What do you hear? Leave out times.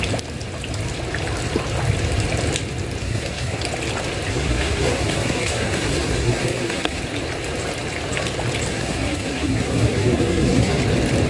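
Steady rain falling on a tile roof.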